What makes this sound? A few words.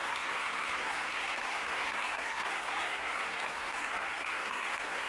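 audience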